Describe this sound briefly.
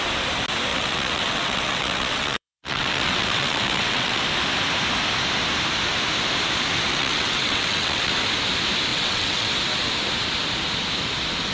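Steady rushing roar of Jog Falls, the Sharavati River plunging down a high waterfall, broken by three brief silences.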